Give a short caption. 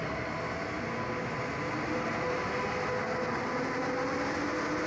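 Nuremberg U-Bahn train pulling out and gathering speed in an underground station.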